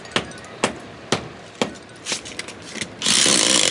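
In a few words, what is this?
demolition hammer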